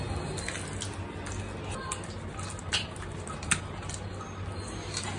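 Soft wet squishing of a hand smearing thick masala marinade paste over pomfret fish pieces in a steel bowl, with a few light clicks, over a low steady hum.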